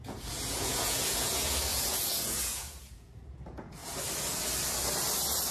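Steam car-wash gun hissing as it blasts steam onto a shampooed car bonnet, in two long bursts of about two seconds each with a short pause between.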